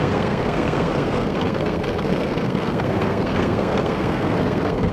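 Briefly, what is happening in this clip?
Motorcycle riding at a steady speed, its engine and tyres running under a constant rush of wind on the microphone.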